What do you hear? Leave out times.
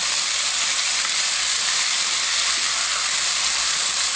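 Chicken cutlets searing in hot olive oil in a stainless steel sauté pan: a steady sizzle. A few faint clicks come from the metal tongs moving the pieces.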